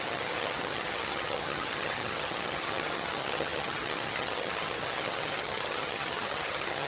二叭子溪, Xindian Dist., New Taipei City - Stream
Stream and Birds
Zoom H4n + Rode NT4